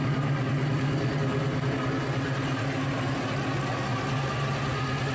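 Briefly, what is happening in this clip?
Engine of a lowered 1960s Chevrolet C10 pickup running at a steady low idle as the truck creeps along at walking pace, with no revving.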